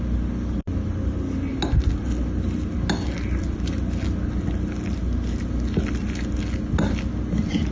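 Metal spoon stirring a soft mash of lentils and chopped vegetables in a ceramic bowl, knocking against the bowl in a handful of scattered clinks, the loudest about seven seconds in, over a steady low hum.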